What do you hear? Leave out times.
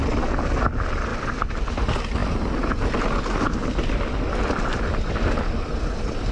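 Mountain bike riding a dirt singletrack: steady rush of wind over the microphone and tyres rolling on the trail, with a few brief knocks as the bike rattles over bumps.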